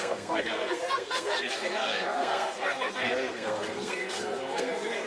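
Several people talking at once: indistinct background chatter.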